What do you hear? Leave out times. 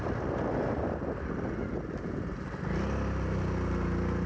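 Motorcycle engine running while riding along a town street, with a steady rush of wind and road noise on the handlebar-mounted microphone.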